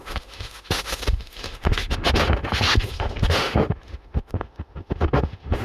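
Scratching and scraping handling noise close to the phone's microphone as the phone is moved and repositioned, then scattered light clicks and taps for the last couple of seconds.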